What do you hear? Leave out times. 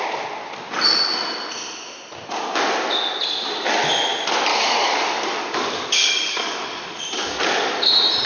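Squash rally: the ball smacking off rackets and the court walls at irregular intervals, with short high squeaks of shoes on the wooden floor.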